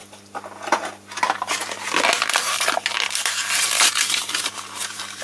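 Small clear plastic bag crinkling and crackling in irregular fits as it is handled and opened by hand.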